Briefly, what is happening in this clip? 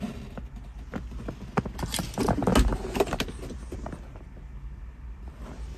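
Handling sounds inside a car's cabin.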